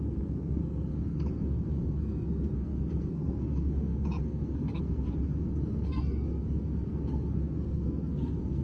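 Steady, loud cabin drone of an Airbus A321-200 in flight, engine and airflow noise heard from inside the passenger cabin. A few faint, brief high voice sounds, like a small child's cries, rise above it around the middle.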